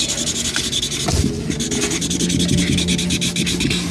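Marker scribbling back and forth on cardboard, colouring in a checkerboard square, in many short rubbing strokes. There is a single light knock a little over a second in.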